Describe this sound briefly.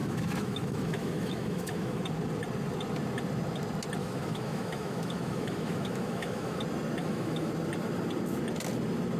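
Car cabin noise while driving on a snow-covered road: a steady low rumble of engine and tyres.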